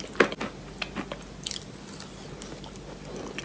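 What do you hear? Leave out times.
Close-miked mouth sounds of eating Ural clay paste from a spoon: biting and chewing with many small sharp clicks, coming in several denser bouts.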